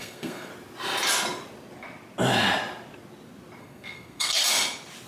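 A man's heavy breathing after an exercise set: three loud, hissy exhales about a second and a half apart, the last one the loudest.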